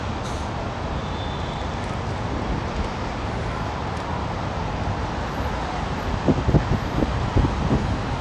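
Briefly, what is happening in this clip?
Steady road-traffic noise from the busy roundabout around the monument.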